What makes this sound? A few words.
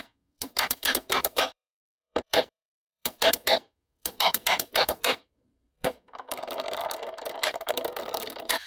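magnetic balls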